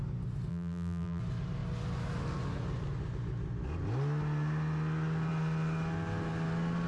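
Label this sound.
snowmobile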